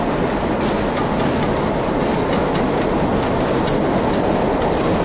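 Overhead line-shaft transmission running: a steady rumbling clatter of turning shafts, pulleys and flat belts, with faint ticks and short squeaks, getting a little louder.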